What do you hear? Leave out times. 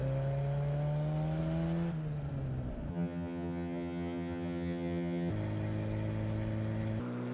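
Turbocharged Datsun 240Z's engine accelerating through the gears.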